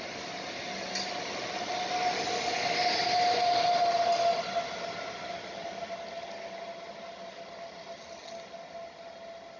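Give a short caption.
Renfe Alvia S730 train passing along a station platform.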